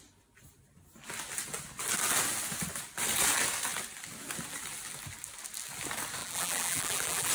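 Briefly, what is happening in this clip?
Packaging being opened by hand: a cardboard box cut open and handled, with plastic wrap and plastic bags crinkling and rustling in irregular bursts and a few sharper, louder crackles.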